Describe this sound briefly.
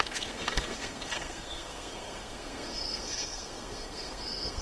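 Outdoor ambience.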